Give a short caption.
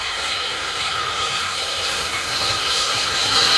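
Narrow-gauge steam train, locomotive 762 'Lyn' hauling four coaches, passing on 2-foot-gauge track.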